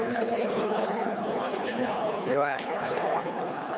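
Voices of children and adults chattering over one another, with a few faint clicks.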